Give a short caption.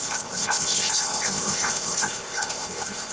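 Eggs being beaten with a fork in a ceramic plate.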